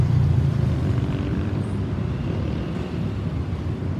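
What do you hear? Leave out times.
Low, wavering rumble of an Airbus A320-216's CFM56 jet engines as the airliner climbs away, fading into the distance.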